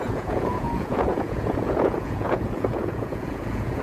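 Road noise from a moving vehicle, with wind buffeting the microphone: a steady rushing rumble.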